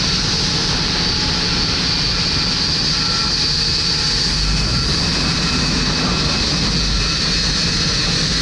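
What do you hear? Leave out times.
Steady loud whine and rush of a Boeing 787-9's jet engines running at idle, with the towbarless pushback tug's engine running underneath.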